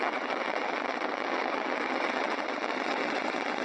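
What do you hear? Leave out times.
Sony portable world-band radio's speaker putting out a loud, steady, harsh static rasp with a fast crackle, the radio picking up interference rather than a station.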